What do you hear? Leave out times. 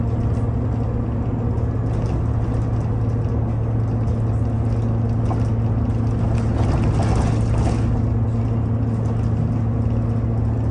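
Electric passenger train running: a steady low hum.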